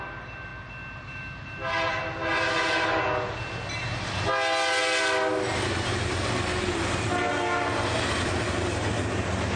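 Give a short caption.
Freight cars rolling past with a clattering rumble.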